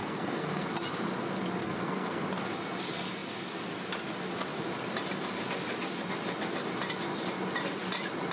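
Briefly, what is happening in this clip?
Food sizzling in a hot steel wok, with a metal ladle scraping and knocking against the pan as it is stirred.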